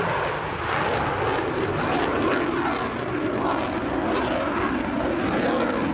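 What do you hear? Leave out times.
Jet engines of an F/A-18 Hornet fighter in display flight.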